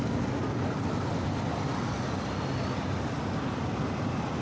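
Steady din of many motorcycle engines running together, an even wash of noise with no single engine standing out.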